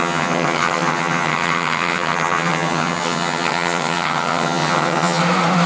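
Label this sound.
rally car engine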